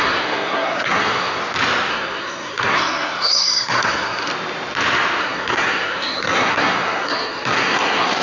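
Basketball being dribbled on a hardwood gym floor, about one bounce a second, each bounce echoing around the hall. A few short sneaker squeaks on the court come in the middle and near the end.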